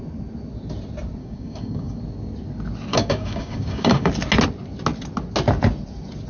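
Plastic parts of an induction-heating rice cooker being handled during reassembly. From about two and a half seconds in there are several quick runs of clicks and clatter, lasting about three seconds.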